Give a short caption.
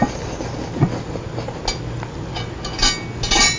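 Metallic knocks and clinks from a 12-inch Lodge cast iron Dutch oven and its wire bail handle as the pot is lowered onto charcoal: about five separate clinks.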